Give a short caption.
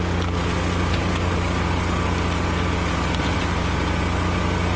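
Blockbuster firewood processor running steadily while splitting softwood, its engine and hydraulics giving a constant hum.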